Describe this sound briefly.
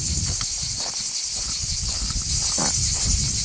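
Steady high-pitched chorus of cicadas in the summer scrub, over a low rumble and irregular footsteps on a dirt and gravel path.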